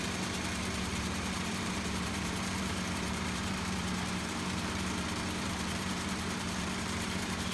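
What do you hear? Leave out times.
Circular sawmill's engine running steadily, a constant mechanical hum.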